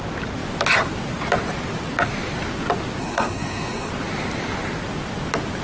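Metal spoon clinking against the side of a steel canteen cup while stirring pasta: about six sharp, separate ticks at uneven intervals.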